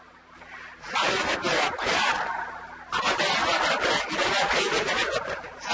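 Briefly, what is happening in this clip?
Speech: a man lecturing in phrases broken by short pauses, over a faint steady low hum.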